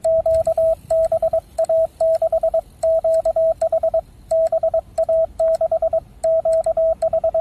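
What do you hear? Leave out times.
Morse code (CW) from an amateur radio transceiver on the 6 m band: a steady mid-pitched tone keyed on and off in dots and dashes as a station's signal is received and copied.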